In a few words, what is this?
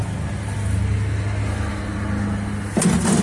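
handling noise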